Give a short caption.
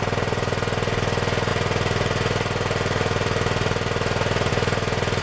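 Small engine of a homemade minitractor idling steadily, its pitch and level holding even throughout.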